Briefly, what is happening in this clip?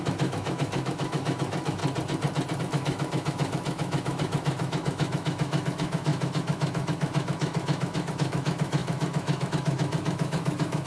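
CNY E900 computerised embroidery machine stitching a test design.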